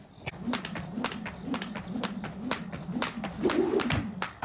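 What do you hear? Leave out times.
A three-quarter pound weighted jump rope being skipped on a concrete floor.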